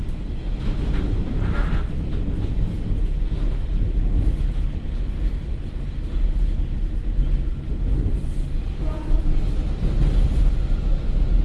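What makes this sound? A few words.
diesel railcar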